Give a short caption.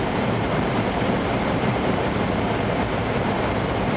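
Steady interior running noise of an E5 series Shinkansen at speed, heard inside the passenger cabin while the train runs through a tunnel: an even, unchanging rush of rail and air noise with no breaks.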